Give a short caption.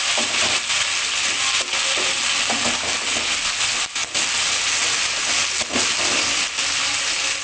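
Snakehead fish pieces and spice paste sizzling in hot oil in a metal karai, with a metal spatula scraping and knocking against the pan again and again as they are stirred.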